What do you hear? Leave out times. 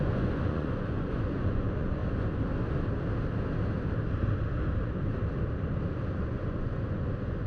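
Steady wind rushing over the microphone and road noise from a moving vehicle, holding level throughout.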